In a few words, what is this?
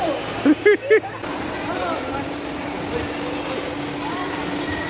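screaming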